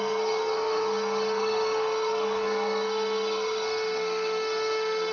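Fire engines' sirens wailing together over a steady, buzzing horn tone held without a break.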